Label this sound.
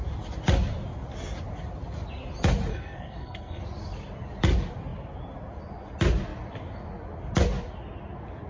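medicine ball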